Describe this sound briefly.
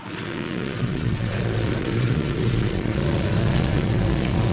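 A Stihl BR 800 two-stroke backpack leaf blower and a ZT1 50 zero-turn mower mulching leaves, running together as a steady engine drone with a rushing air hiss.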